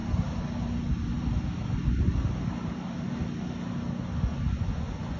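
Jet engines of a narrow-body airliner running steadily on the runway as it lines up: a steady hum over a heavy low rumble.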